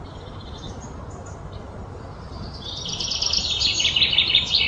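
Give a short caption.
Birds calling outdoors.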